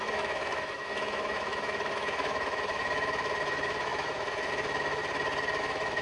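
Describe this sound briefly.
Vertical milling machine running under load.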